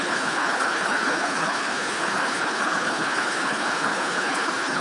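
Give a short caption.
Steady rain falling on a garden lawn, a leafy shrub and a wooden fence, an even, unbroken patter.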